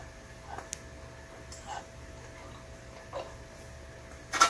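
A few faint clicks and handling noises at a home sewing machine as hands work the thread and fabric, then a short, louder clatter near the end.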